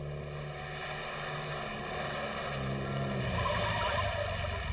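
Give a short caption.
Sports car engine running hard at speed, its pitch climbing and dropping several times as it accelerates and shifts.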